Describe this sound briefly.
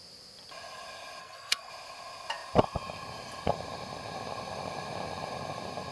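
Metal clicks and clinks as a propane lantern is handled and screwed onto its gas cylinder.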